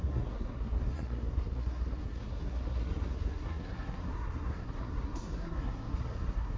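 Steady low outdoor rumble with a hiss over it, with a single short sharp click a little past the middle.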